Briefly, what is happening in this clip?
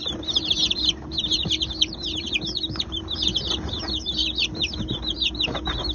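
A brood of three-week-old chicks peeping nonstop, many high, short chirps overlapping at once. Scattered sharp taps and rustling come from the chicks pecking at the feeder and scratching in the grain-husk bedding.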